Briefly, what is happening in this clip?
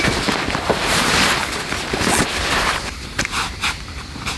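Camping gear being unpacked from a fabric backpack: steady rustling of the pack's fabric and stuff sacks, with many small clicks and knocks from buckles and gear.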